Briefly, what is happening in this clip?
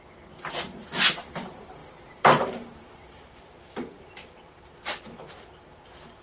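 Scattered clunks and knocks of a VW Beetle transaxle being handled and set into the chassis floor pan.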